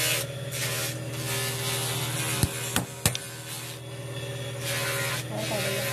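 A steady low electrical buzz, with hiss that comes and goes; three sharp knocks a little past the middle as the sickle's steel blade and wooden handle are struck against a steel anvil block.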